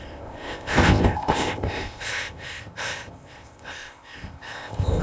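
A man breathing hard and gasping in fright: a sharp gasp about half a second in, then quick panting breaths, and another heavy gasp near the end.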